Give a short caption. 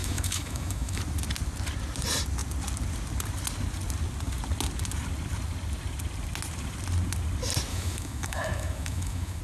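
Small twig-and-grass campfire crackling: sparse, irregular sharp pops and snaps, with a little rustling of dry twigs being handled and laid on.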